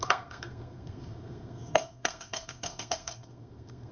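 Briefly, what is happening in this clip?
Eggs being cracked on the rim of a stainless steel mixing bowl: a few sharp separate cracks.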